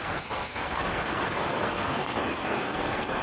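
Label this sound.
insects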